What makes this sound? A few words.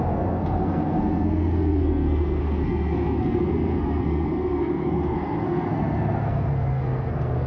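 traffic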